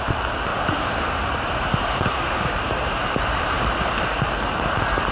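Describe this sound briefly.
Steady rain hiss with an irregular patter of single drops striking close by.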